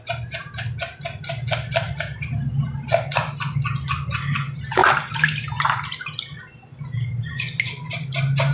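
Wet cow snout being scrubbed by hand over a basin of water: quick rhythmic rubbing strokes, about five a second, with water dripping. There is one louder splash about four and a half seconds in, and the rubbing pauses briefly near the end.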